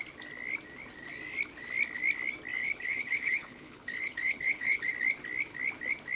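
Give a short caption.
Kajika frog (Buergeria buergeri) calling in breeding season.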